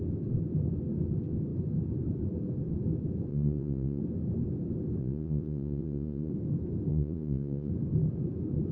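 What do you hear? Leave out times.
Steady low roar of an Airbus A320's engines and airflow, heard inside the passenger cabin as the airliner climbs through cloud.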